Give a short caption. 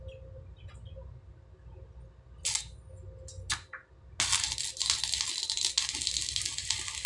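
Stick (arc) welding on steel angle bar.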